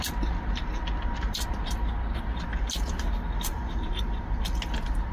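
Truck engine idling as a steady low rumble heard inside the cab, with scattered light clicks from eating at a plastic lunch tray with wooden chopsticks.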